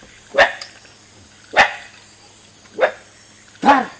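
Dog barking: five short single barks about a second apart, the last two in quick succession.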